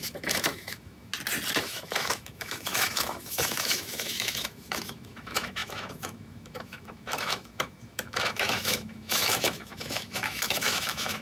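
Paper banknotes rustling and crinkling in the hands as a stack of cash is handled and slid into a plastic envelope in a ring binder: irregular dry rustles with small clicks.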